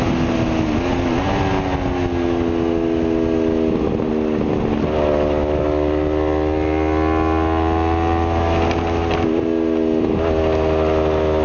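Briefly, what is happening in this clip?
Sport motorcycle engine at track speed, the revs climbing and falling over and over as the bike is shifted up through the gears and slowed for corners, with a few sharp drops where the pitch breaks off and builds again.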